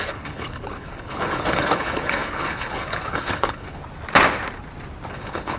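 Rustling and swishing of long palm leaflets being sorted and stacked by hand, with one sharp crack a little before the end.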